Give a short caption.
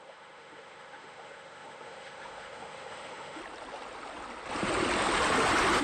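Steady rushing of running water.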